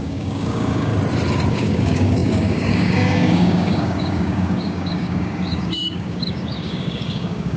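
A large coach bus drives past close by, its engine and tyre noise swelling to a peak about three and a half seconds in and then easing off, over steady road traffic. Faint high chirps come and go in the second half, and there is a sharp click about five and a half seconds in.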